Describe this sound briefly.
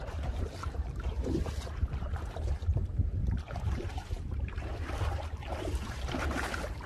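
Wind rumbling on the microphone, with water sloshing and splashing around a person wading in shallow floodwater.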